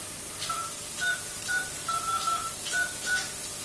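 Mobile phone keypad tones as a number is dialled: a quiet run of about seven short beeps, with one longer beep in the middle.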